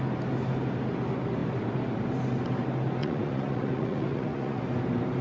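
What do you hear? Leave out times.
Steady low hum and background noise, with a few faint clicks.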